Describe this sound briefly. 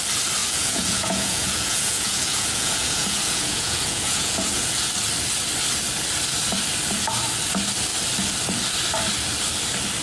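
Sliced onions and chillies sizzling in hot oil in a pan while a metal spoon stirs them.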